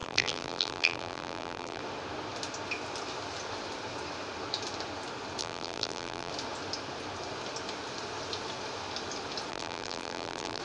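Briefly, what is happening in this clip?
Semolina pakoras deep-frying in hot oil in an aluminium kadai: a steady sizzle with a continual light crackle.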